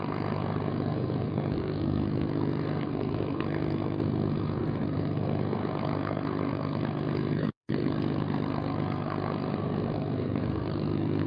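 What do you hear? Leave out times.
Propeller-plane piston engine running steadily, with a slow rise and fall in its drone.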